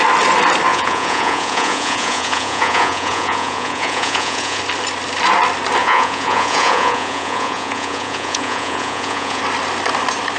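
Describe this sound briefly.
Hydraulic demolition excavators running steadily while a crusher jaw bites into a concrete bridge abutment.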